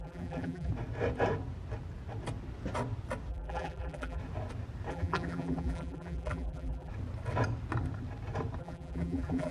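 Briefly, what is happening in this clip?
A hand tap cutting threads into a steel latch part, turned in short strokes with a tap wrench: irregular metallic clicks and scrapes as the tap bites and backs off.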